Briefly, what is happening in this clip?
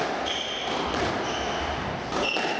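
Squash rally.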